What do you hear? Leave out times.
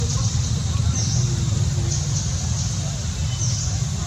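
Outdoor ambience: a steady high-pitched buzz that swells in short pulses, over a constant low rumble.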